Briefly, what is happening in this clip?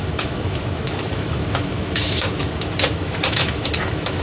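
Irregular light metallic clicks and taps from a screwdriver and small screws working against the sheet-metal heat shield and chassis of an opened LCD monitor, a few sharper than the rest, over a faint steady hum.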